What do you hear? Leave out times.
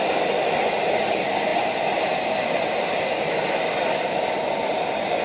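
Pressurized MSR Simmerlite stove, converted to burn denatured alcohol, running at full flame under a pot: a steady, even rush of burner noise.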